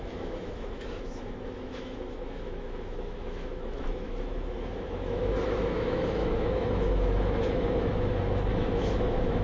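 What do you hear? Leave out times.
Mercedes-Benz Citaro G C2 articulated bus standing with its engine idling, a steady low rumble.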